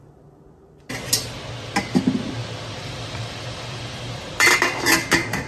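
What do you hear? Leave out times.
Stainless steel steamer pot and its metal lid clinking and clanking as the lid is set on.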